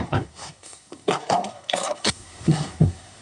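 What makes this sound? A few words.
birds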